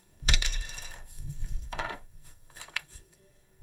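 Fired brass rifle cartridge cases clinking and rattling against one another as cases are picked by hand from a plastic bin: a series of light metallic clicks, loudest about two seconds in.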